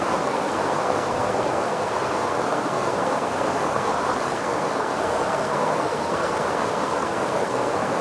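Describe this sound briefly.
Steady rushing of flowing shallow river water, an even hiss with no break.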